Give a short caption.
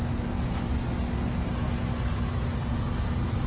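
Motor vehicle noise: a steady low rumble of a car running.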